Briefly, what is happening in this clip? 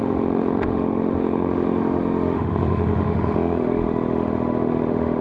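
Honda CBR150R's single-cylinder four-stroke engine running through an aftermarket Daytona X Proliner short exhaust under way. It holds a fairly steady note while cruising.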